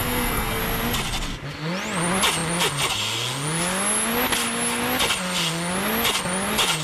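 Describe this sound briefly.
Nissan Silvia S15 Spec R's turbocharged SR20DET four-cylinder heard from inside the cabin, accelerating through the gears. Its pitch climbs with each pull and drops at each shift, and a high whine rises with the revs and cuts off.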